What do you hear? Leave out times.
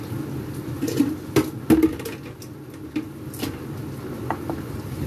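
Electric blender running steadily, churning chopped vegetables and liquid in its jug.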